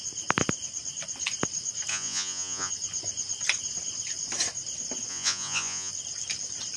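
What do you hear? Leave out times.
A steady, high-pitched chorus of night insects, with scattered faint clicks and knocks.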